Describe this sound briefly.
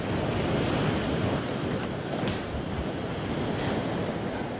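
A steady, even rushing noise that starts suddenly at the outset.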